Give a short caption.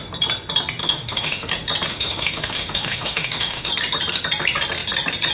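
A spoon stirring briskly in a cup, a fast run of small clinks against the sides.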